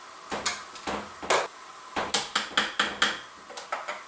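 Clicks and knocks of a plastic food processor bowl and lid being handled, with a quick run of taps in the second half.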